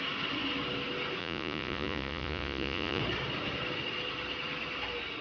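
Electric concrete floor grinder running steadily as it grinds a cast terrazzo floor, its motor hum mixed with the hiss of the grinding heads and attached dust vacuum. The motor's tone starts to fall in pitch near the end.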